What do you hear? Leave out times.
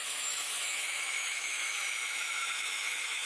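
A few light metal clinks of hand tools.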